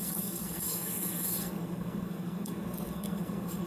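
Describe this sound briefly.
Metal spoon clinking and scraping against a ceramic bowl as curry is stirred and scooped, with several sharp clinks, over a steady low hum.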